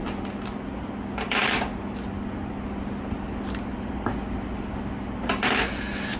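Hanko seals being pressed onto paper document pages on a wooden desk and handled at their ink pad and case: a few short knocks and taps, the loudest about one and a half seconds in and about five and a half seconds in.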